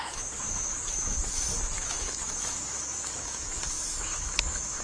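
A steady high-pitched insect drone in rural vegetation, with low wind rumble on the microphone and one sharp click about four and a half seconds in.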